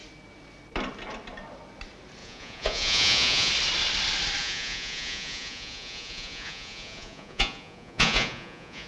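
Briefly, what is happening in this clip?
Dried gin botanicals (berries and seeds) poured from a metal scoop into a still's metal ingredient tray.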